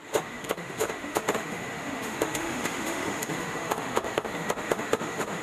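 Irregular sharp clicks and knocks, a few a second, over a steady background noise.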